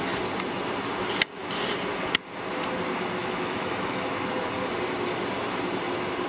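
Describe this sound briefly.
A steady, even ventilation hum with a faint fixed tone in it, running without change.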